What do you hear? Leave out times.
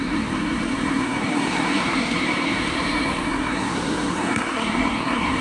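Electric air compressor running steadily as it fills its tank.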